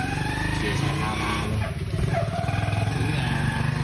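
An engine running steadily, with a low, fast pulse.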